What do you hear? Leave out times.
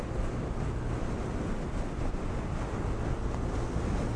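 Wind rushing and buffeting over the microphone while riding a Honda SH125 scooter, with its 125 cc engine running steadily underneath.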